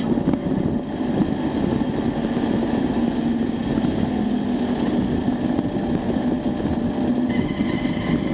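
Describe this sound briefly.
Acura Integra Type R's 1.8-litre four-cylinder VTEC engine pulling hard at speed, heard from inside the cabin with road and wind noise.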